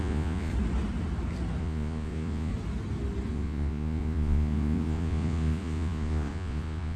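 Steady low rumble of background traffic noise, with no distinct sounds standing out.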